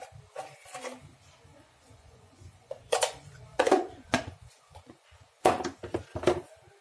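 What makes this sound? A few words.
spoon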